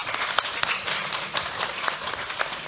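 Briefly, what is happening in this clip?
Audience applause.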